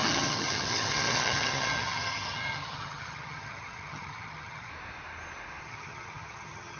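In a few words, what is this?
train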